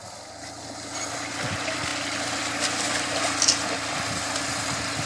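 Motorcycle engine running at a steady low pitch in a shallow river ford, over rushing water and wind noise; about halfway through, a short splash from someone wading.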